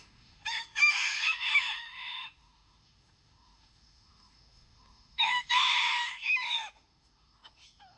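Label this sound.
rooster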